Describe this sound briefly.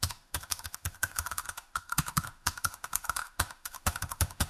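Typing on a computer keyboard.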